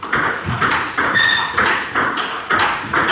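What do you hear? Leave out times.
Table tennis ball being struck by bats and bouncing on tables, many quick sharp clicks in rallies, with indistinct voices in the echoing hall.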